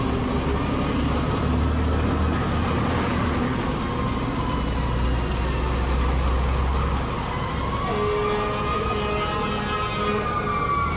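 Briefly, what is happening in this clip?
Fire truck sirens sound in short rising arcs.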